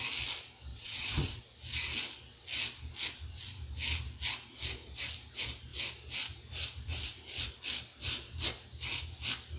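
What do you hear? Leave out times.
Merkur 34C double-edge safety razor with a Voskhod blade cutting two days' stubble on the neck through lather.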